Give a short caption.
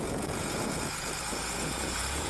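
Volvo A25C articulated dump truck's diesel engine running as the truck drives off and turns away.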